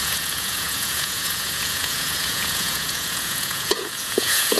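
Onion, ginger and garlic paste sizzling steadily in hot oil in a steel kadai as ground spices are added. From about four seconds in, a metal spatula stirs it, with a few sharp scrapes and clinks against the pan.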